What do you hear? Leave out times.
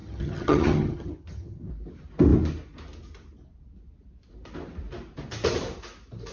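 Bedding and fabric being handled and shaken out, with rustling swishes and irregular knocks.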